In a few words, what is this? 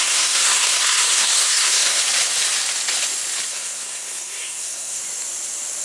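hiss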